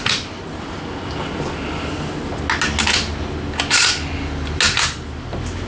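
Dummy 12-gauge shells being pushed one by one through the loading port into a Mossberg 590A1 pump shotgun's tube magazine. Each goes in with sharp clicks and clacks, in about four quick clusters.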